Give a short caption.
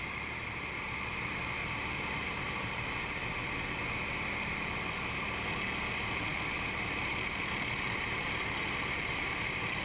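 Nine-cylinder radial engine and propeller of an aerobatic trainer running steadily in level formation flight, heard from inside the cockpit.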